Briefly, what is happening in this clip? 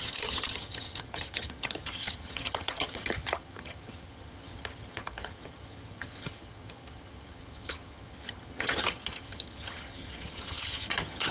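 Clear plastic binder pocket pages and card sleeves crinkling and rustling as paper trading-card backing sheets are slid in and out of them, in irregular bursts with light clicks.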